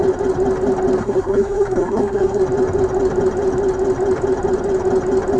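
Elna eXperience 450 computerized sewing machine stitching a decorative pattern stitch at steady speed: an even motor hum with a slight waver, running fairly quietly and smoothly, without vibration.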